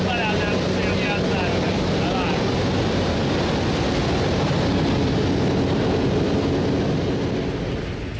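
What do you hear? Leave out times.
Steady drone of a small jump plane's engine and propeller with rushing air, heard inside the cabin.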